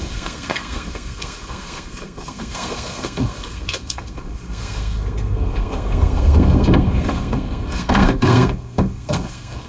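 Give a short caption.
Knocks and clunks of a cordless drill-driver and a plywood shelf board being handled.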